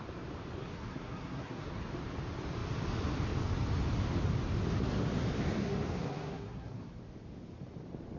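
Sea surf: a wave swells up to a peak about halfway through and washes away, then a smaller swell follows near the end.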